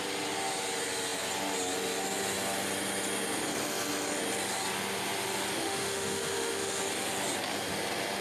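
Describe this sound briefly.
Hoover Elite Rewind Plus upright vacuum cleaner switched on.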